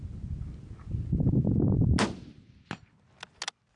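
A single shot from a WWII-era bolt-action military rifle, one sharp crack a little past halfway that dies away quickly. About a second of low rumbling comes just before it, and a few brief sharp clicks follow.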